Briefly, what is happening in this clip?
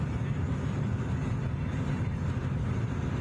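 Steady drone of a car on the move: road and engine noise with a low rumble, holding an even level without change.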